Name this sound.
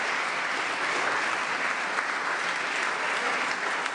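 applause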